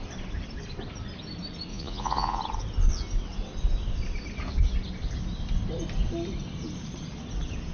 Via S. Francesco, Serra De Conti AN, Italia - Family with woodpeckers
Sony dr 100
Serra De Conti AN, Italy, 26 May